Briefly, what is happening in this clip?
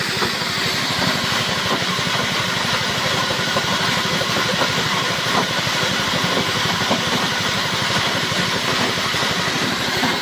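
Small stationary engine running a belt-driven chopper machine, its blades grinding dry shredded material fed from the hopper in a steady, harsh mechanical noise.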